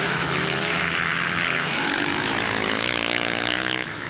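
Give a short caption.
Several motocross dirt bikes' engines running hard around the track, their pitch repeatedly rising and falling as the riders rev, accelerate and back off.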